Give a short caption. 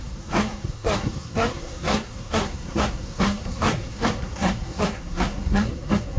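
Steam train pulling away, heard from a carriage window.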